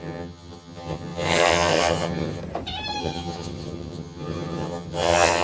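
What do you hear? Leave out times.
Small 28 mm rotary cutter rolling through fabric along a ruler edge.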